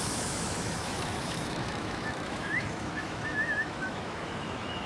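Steady Midtown street traffic heard from a moving bicycle: a low rumble of traffic and road with hiss, the high hiss dropping away about one and a half seconds in. A faint, brief warbling chirp sounds near the middle.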